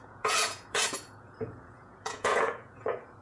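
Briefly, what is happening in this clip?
Kitchen knife scraping chopped walnuts off a wooden cutting board into a frying pan: about half a dozen short scrapes and knocks of the blade.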